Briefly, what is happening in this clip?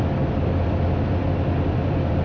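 Aeroprakt A-22 Foxbat light aircraft's engine and propeller droning steadily in cruise flight, heard inside the cockpit with rushing air noise.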